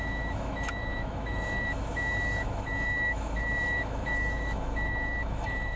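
Car's reverse warning buzzer beeping steadily while the car backs out of a parking spot, about three high beeps every two seconds, over the low hum of the engine inside the cabin.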